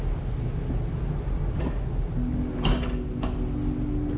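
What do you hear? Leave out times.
Steady low rumble on the deck of a bulk carrier underway, engine and wind noise together.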